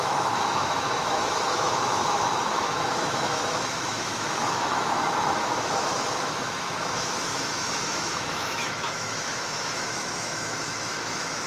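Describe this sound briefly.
Vertical milling machine running, its cutter working into a small metal block held in a vise, with a faint steady high whine.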